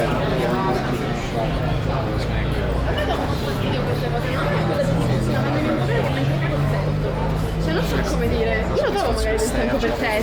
“La flânerie III après trois mois aux temps du COVID19”: Soundwalk
Chapter CV of Ascolto il tuo cuore, città. I listen to your heart, city
Friday, June 12th 2020. Walking in the movida district of San Salvario, Turin ninety-four days after (but day forty of Phase II and day twenty-seven of Phase IIB and day twenty-one of Phase IIC) of emergency disposition due to the epidemic of COVID19.
Start at 7:30 p.m., end at h. 8:10 p.m. duration of recording 39'46''
As binaural recording is suggested headphones listening.
The entire path is associated with a synchronized GPS track recorded in the (kml, gpx, kmz) files downloadable here:
This soundwalk follows in similar steps as two days ago, June 10, and about three months earlier, Tuesday, March 10, the first soundtrack of this series of recordings.
Piemonte, Italia